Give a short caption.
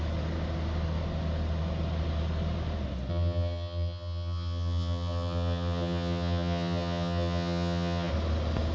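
John Deere backhoe loader's diesel engine running while it plows snow.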